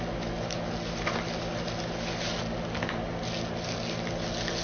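A steady low background hum, with faint rustling and a few light clicks as a small mailed package is handled and opened by hand.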